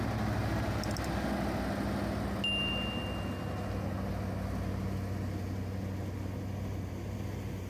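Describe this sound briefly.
Diesel engine of a cement mixer truck running steadily as the truck drives on a gravel road.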